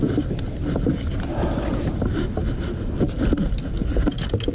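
Wind buffeting the microphone aboard a small fishing boat: a steady, uneven low rumble with scattered small clicks and knocks.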